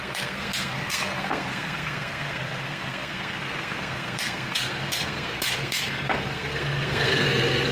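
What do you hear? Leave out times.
Sharp metal taps in short runs of three to five, a hammer striking a punch held against the hub rivets of a truck clutch disc, over a steady low hum.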